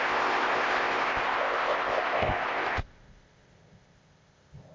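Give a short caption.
Air-band VHF radio scanner static.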